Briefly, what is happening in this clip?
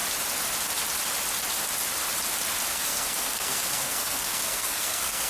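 Heavy rain falling steadily, an even hiss of rain on the grass.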